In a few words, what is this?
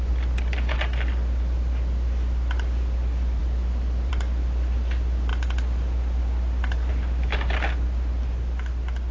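computer keyboard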